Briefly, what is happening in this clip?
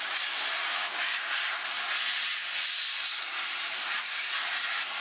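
Compressed air hissing steadily from an air-blast nozzle aimed at the bit of a MillRight CNC router. It is strong, "pretty darn powerful", and is fed from an air compressor through a needle valve.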